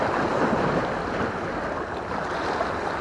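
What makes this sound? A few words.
ocean waves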